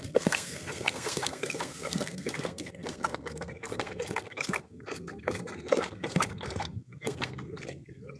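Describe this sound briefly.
Dog lapping water from a rainwater puddle: a rapid run of wet laps and splashes, broken by a few short pauses.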